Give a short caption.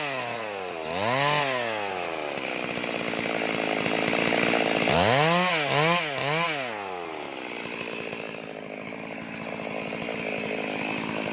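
Stihl 382 two-stroke chainsaw ripping planks lengthwise, revving up and down in repeated surges.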